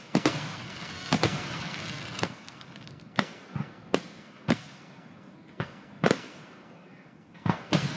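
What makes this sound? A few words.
fireworks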